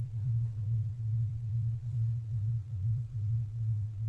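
A low steady hum that swells and fades about three to four times a second, with nothing else standing out.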